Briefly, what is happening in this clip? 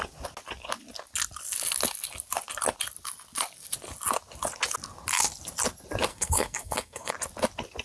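Close-miked crunching and chewing of crispy deep-fried chicken and menbosha (fried shrimp toast): a dense run of crackling bites and chews.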